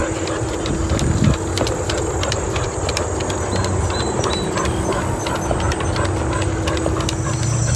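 Footsteps on the wooden planks of a boardwalk: an uneven string of hollow knocks and clicks.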